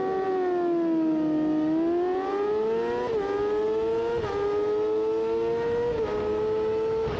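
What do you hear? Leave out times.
Racing motorcycle engine from a 600 supersport race bike, at high revs under hard acceleration. Its pitch climbs in each gear and dips briefly at each of several quick upshifts.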